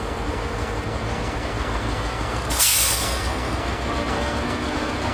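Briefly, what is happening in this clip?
CSX diesel locomotive 2039 passing close by at low speed, its engine running steadily over the sound of wheels on rail.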